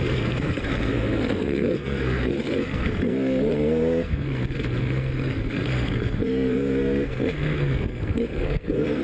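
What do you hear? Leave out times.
2011 KTM 300 EXC's two-stroke single-cylinder engine under hard riding, revving up and falling back again and again, its pitch climbing through the revs several times.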